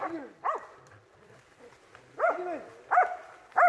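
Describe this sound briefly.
Hunting dog bay-barking at a wild boar.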